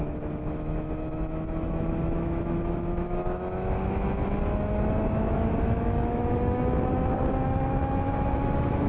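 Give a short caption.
BMW S1000RR's inline-four engine running under way, its note holding fairly steady with a few small shifts.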